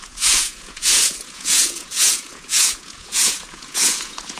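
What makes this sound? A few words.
broom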